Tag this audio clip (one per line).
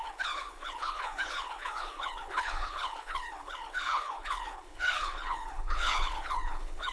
Portugal
Creative-Europe
field-recording
Port
water
seaguls
Alentejo
soundscapes
residency
Sines
seagul